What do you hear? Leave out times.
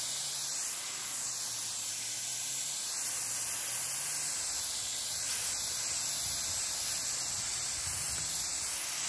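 Water spraying from a nozzle as a fine mist onto young pomelo trees: a steady hiss.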